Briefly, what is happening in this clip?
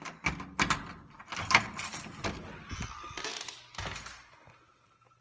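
Keys jangling and a door being unlocked and pushed open: a quick run of clicks, knocks and rattles.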